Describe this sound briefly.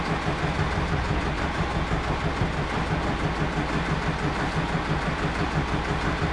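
Fishing boat's engine idling, a steady low drone with an even pulsing beat.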